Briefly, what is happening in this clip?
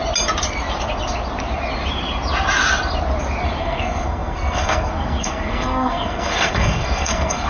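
Scattered sharp knocks and taps.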